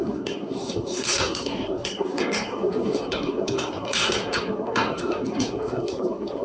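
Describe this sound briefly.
Scattered sharp clicks and light scrapes of a tester screwdriver working against the plastic pulley inside a pull-cord vegetable chopper's lid, as the pulley is turned to wind its recoil spring and tighten the slack cord.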